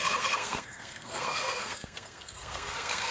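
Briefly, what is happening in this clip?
Electric 80-turn motor and gear drivetrain of an Axial Wraith RC rock crawler whining as it crawls under load.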